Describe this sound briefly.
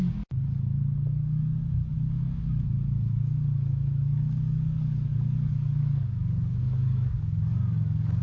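Kawasaki KRX 1000 side-by-side's parallel-twin engine running and revving up and down as it crawls over rock ledges.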